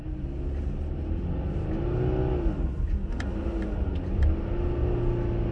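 Subaru Crosstrek's flat-four engine and tyres heard from inside the cabin while driving on snow-packed road, with a steady low rumble. The engine note rises and eases off twice as the car accelerates.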